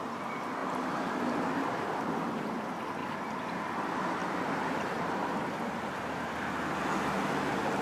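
A steady rushing noise with no distinct events, swelling and easing several times over a few seconds.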